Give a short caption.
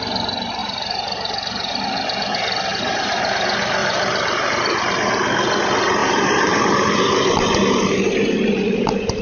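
Massey Ferguson 350 tractor's three-cylinder diesel engine running steadily as it pulls a loaded straw trolley, growing louder as it comes close and passes.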